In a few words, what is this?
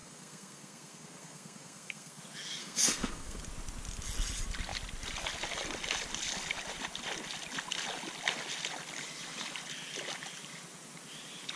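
kayak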